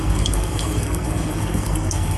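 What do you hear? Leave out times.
Hot oil in a frying pan crackling and spitting faintly in scattered small ticks as wet, egg-coated chicken parcels are laid in, over a low steady hum.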